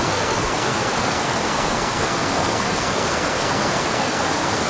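A small, steep mountain creek rushing and splashing over rocks in little cascades: a steady, unbroken rush of water close by.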